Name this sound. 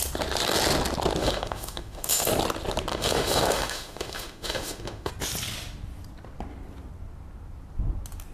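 plastic packaging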